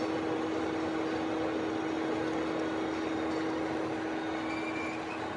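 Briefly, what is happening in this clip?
Vertical lathe running steadily, its tool cutting the hub of a large spinning metal gear blank, with a steady hum over the machining noise.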